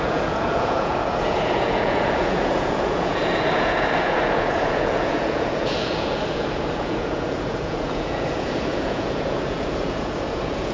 Zürich, ETH, Schweiz - Raumklang, Treppenhaus
Zürich, Switzerland, 8 June 2002, ~13:00